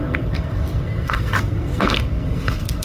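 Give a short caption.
A few sharp clicks and knocks of cordless drills and screwdrivers being handled and set down.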